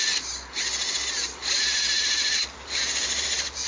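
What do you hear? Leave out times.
Radio-controlled crawler truck's electric motor and gearbox whining as it drives through shallow muddy water.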